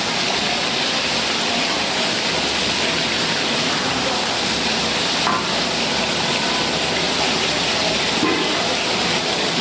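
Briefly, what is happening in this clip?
Hot oil sizzling and bubbling in an iron kadai as eggplants deep-fry over a gas burner, a steady hiss.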